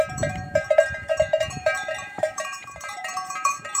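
Metal cowbells worn by walking cattle, clanking rapidly and unevenly with a few strikes every second. Several bells of different pitches ring together.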